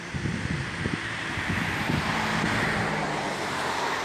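A car passing by on the road. Its tyre and engine noise swells to a peak about halfway through, then fades.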